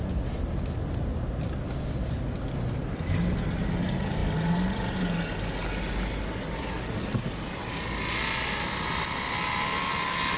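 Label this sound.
car engine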